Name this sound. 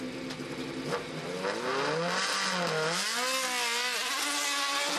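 race car engine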